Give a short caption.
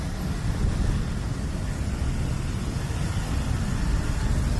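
Night street traffic heard from a moving motorbike.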